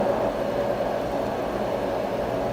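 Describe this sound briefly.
Steady low background hiss with no distinct events.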